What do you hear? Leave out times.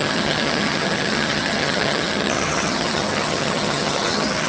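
Steady faint rush of a mountain stream.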